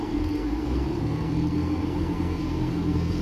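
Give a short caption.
Diesel engines of a Class 158 diesel multiple unit running steadily.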